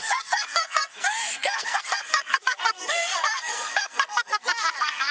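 Crowd of onlookers shouting, cheering and laughing, many high-pitched voices at once with no single clear speaker.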